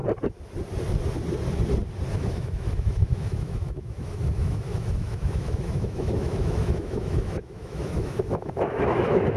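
Strong gusting wind buffeting the microphone, over heavy surf breaking on the shore, with a louder rush near the end.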